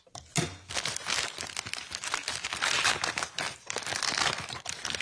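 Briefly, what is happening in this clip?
Sealed plastic evidence bag being cut and torn open with scissors and handled.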